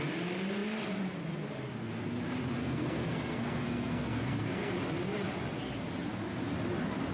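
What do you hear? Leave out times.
Formula 4 single-seater race cars accelerating down the straight one after another. Their engines rev up through the gears, the pitch climbing and dropping back at each upshift, with several cars overlapping.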